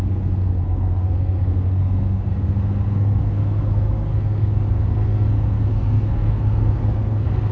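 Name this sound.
car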